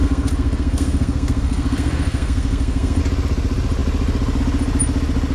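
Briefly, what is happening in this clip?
Suzuki DR-Z single-cylinder dual-sport motorcycle idling with a steady, rapid pulsing beat.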